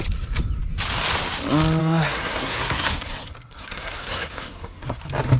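Cardboard boxes and wooden furniture panels being shifted and loaded by hand: rustling and scraping of cardboard and wood, with a few knocks near the end.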